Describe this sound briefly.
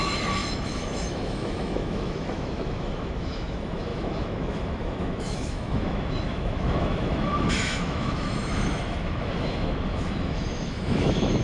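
Train moving through the station.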